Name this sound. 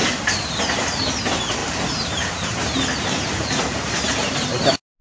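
birds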